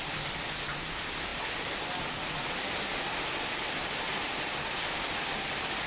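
Heavy rain falling steadily on a corrugated sheet-metal awning and a flooded yard, with individual drops ticking through the steady hiss.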